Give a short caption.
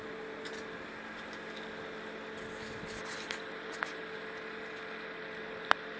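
Small open canal boat's motor running at a steady cruise: a steady hum under a hiss of water and air.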